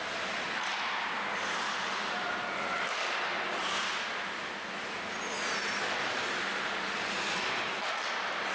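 Ice rink noise: skate blades swishing and scraping across the ice, over a steady low hum.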